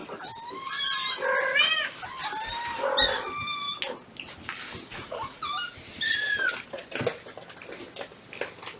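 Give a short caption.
A litter of five-week-old kittens mewing over and over: many short, high, thin calls, often overlapping.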